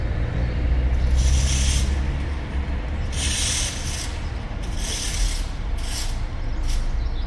all the mornings of the ... - jun 15 2013 saturday 07:57
Maribor, Slovenia, 15 June